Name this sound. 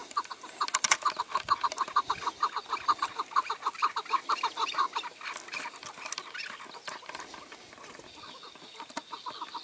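partridge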